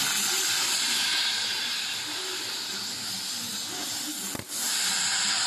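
Gas cutting torch hissing steadily as it cuts through a steel barrel. The hiss drops out for a moment twice, right at the start and about four and a half seconds in.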